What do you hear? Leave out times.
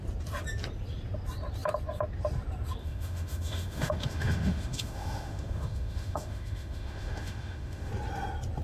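Knife trimming sinew and fat from raw beef ribs: quiet cutting and rubbing, with a few sharp clicks.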